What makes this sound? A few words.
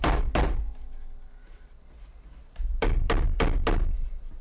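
hammer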